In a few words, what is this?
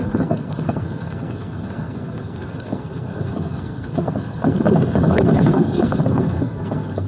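motorcycle sidecar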